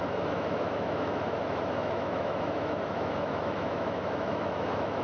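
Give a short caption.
DF200 diesel-electric locomotive's engines running as it hauls a freight train slowly into the station to stop, a steady, even drone with no horn.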